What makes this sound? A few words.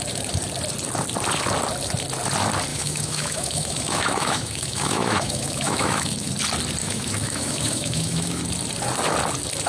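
rug washing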